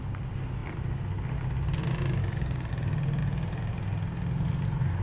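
A steady low mechanical hum from a motor or fan, with a few faint taps and scrapes of a plastic spatula stirring thick soup in a metal pot.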